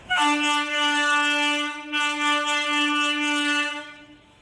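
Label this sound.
train horn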